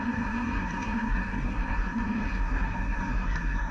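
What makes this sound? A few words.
race car engine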